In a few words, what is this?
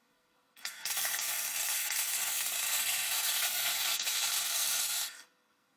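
MIG welder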